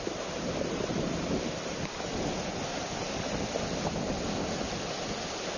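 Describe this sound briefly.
Muddy floodwater rushing in a fast torrent through the streets, a loud steady rush of water mixed with wind buffeting the microphone.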